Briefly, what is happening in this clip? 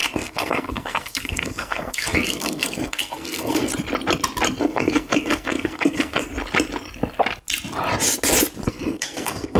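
A person chewing and biting food close to the microphone: continual wet smacks and clicks of eating spicy braised pork ribs (galbi-jjim) with rice cakes and mushrooms, with a few sharper, louder clicks now and then.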